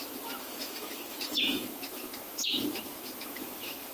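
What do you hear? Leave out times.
Whiteboard marker squeaking against the board in short writing strokes: four brief squeaks spread irregularly, each dropping quickly in pitch, over a faint background hiss.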